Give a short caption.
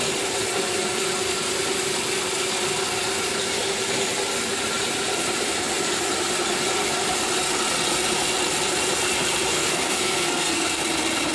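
Treadmill DC motor in an electric quad bike conversion, run at 36 volts through a speed controller, turning the drive with the wheels off the ground.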